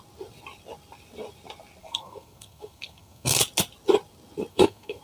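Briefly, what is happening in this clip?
Crunchy bites into a kerupuk cracker, eaten close to the microphone.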